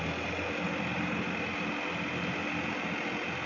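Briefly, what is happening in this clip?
Sonalika DI-50 RX tractor's diesel engine running steadily as the tractor drives through a flooded paddy field.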